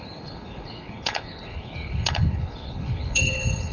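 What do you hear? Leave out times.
Small birds chirping steadily.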